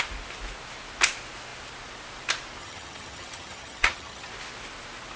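Five faint, sharp clicks at uneven gaps of about a second or so, the second the loudest, over quiet room tone.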